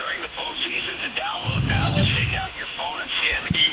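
Indistinct voices talking, with no words clear enough to make out.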